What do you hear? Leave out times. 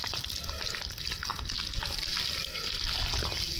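Hands digging and squeezing through soft wet mud after an eel: irregular wet squelches, slaps and drips, over a steady high hiss.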